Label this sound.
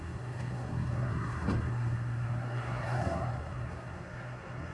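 car door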